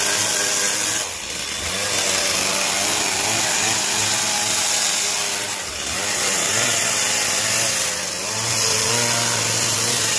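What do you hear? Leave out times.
Stihl chainsaw running and carving into a wooden log, its engine note wavering as the bar cuts.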